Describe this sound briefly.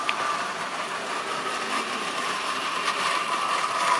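Model railway train running on the track: the locomotive's electric motor whines steadily, with the wagons' wheels rattling and clicking along the rails.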